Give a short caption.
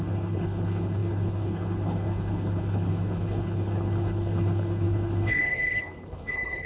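Panasonic microwave oven running with a steady hum.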